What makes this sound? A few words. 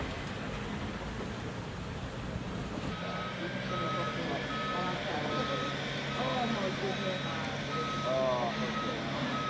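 reversing alarm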